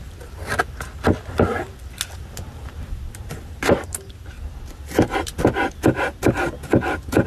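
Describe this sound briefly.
A large cleaver chopping green bell pepper on a wooden cutting board.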